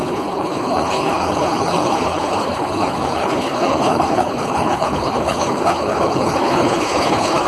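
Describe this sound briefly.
Interior of a Bremen GT8N tram under way: rolling noise of wheels on rail, with the whine of the tram's original GTO traction inverter and traction motors.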